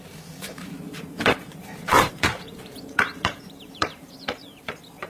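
A basketball hitting and bouncing on patio paving: a series of short sharp thuds, the loudest about two seconds in, the later ones weaker and closer together.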